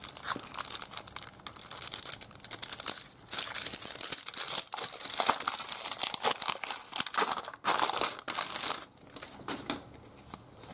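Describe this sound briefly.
Foil trading-card pack wrapper crinkling and tearing as it is opened by hand, in dense, irregular crackles.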